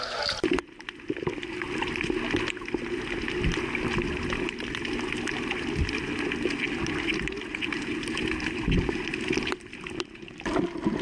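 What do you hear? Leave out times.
Water noise picked up by a camera held underwater while snorkelling and freediving, broken by brief drops where the clips are cut.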